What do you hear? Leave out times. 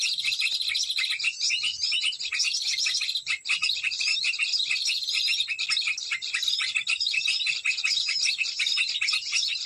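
Dense chorus of small songbirds chirping and twittering without a pause.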